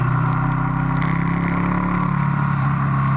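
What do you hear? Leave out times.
Motorcycle engine running at road speed, its note rising and falling several times with throttle and gear changes, over a steady rush of wind and road noise on the onboard microphone.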